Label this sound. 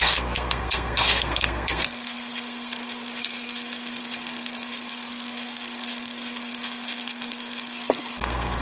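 water dispenser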